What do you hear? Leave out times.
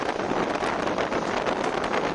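Wind rushing over the microphone at the open door of a moving passenger train coach, mixed with the train's steady running noise of wheels on rails and faint scattered clicks.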